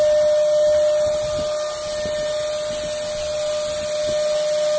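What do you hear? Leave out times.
Wet/dry canister vacuum cleaner running steadily, its motor whining over the noise of suction as the wand is worked over a carpet.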